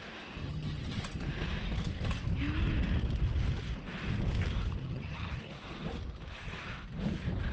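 Wind rumbling over the microphone of a camera riding on a mountain bike descending a dirt trail, with tyre noise and scattered clicks and rattles from the bike.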